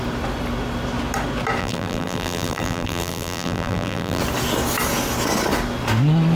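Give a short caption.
Dishes and cutlery clinking and clattering, with scattered sharp knocks and a steady low hum underneath.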